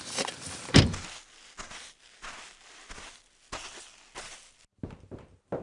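A BMW car door slams shut about half a second in, followed by a man's footsteps on a snowy, slushy driveway, about one every two-thirds of a second, and then quieter footsteps on a path.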